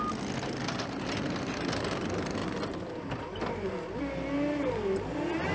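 John Deere 317G compact track loader working a dirt pile, its diesel engine and hydraulics running steadily. Its reversing alarm sounds one last short beep right at the start. From about halfway through, a whine with several overtones wavers up and down in pitch as the machine works.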